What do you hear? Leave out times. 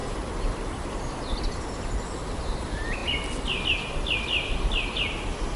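Songbirds calling: scattered high chirps.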